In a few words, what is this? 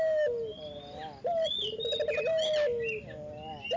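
dove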